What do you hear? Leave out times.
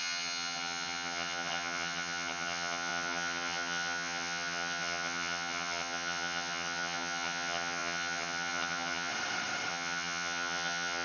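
Heavy machine tools running in a turbine repair shop: a continuous hiss with several steady whining tones.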